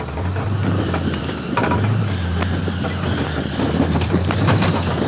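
Engine of a vehicle towing an inflatable tube across a field, running with a steady low hum that grows a little louder as it pulls away. Scattered knocks and rattles come near the end.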